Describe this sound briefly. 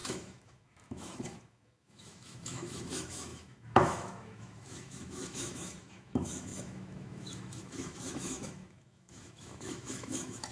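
Cleaver slicing raw beef on a round wooden chopping board: repeated drawing strokes of the blade through the meat, scraping on the wood, with a few sharper knocks where the cleaver hits the board.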